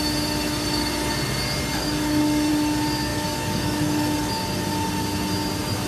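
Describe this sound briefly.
Multi-spindle CNC router running as it cuts melamine-faced particleboard panels. It makes a steady machine noise with a constant hum and a high whine that swell and fade slightly.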